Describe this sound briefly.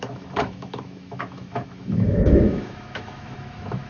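Steel tire irons clinking and knocking against the wheel rim and a bench-mounted manual tire changer as a small garden-tractor tire is worked on its rim.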